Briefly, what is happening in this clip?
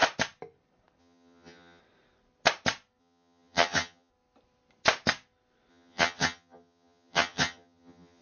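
Black+Decker staple gun firing six staples through seat fabric into a wooden chair frame, each shot a sharp double crack; after the first two.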